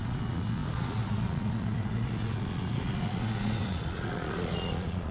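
Motorcycle and scooter engines running steadily at idle, a continuous low hum under a steady noisy hiss.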